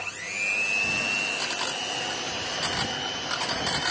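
Electric hand mixer switched on, its motor whining up in pitch and then running steadily as the beaters whip cream, hung curd and soda mixture into a batter.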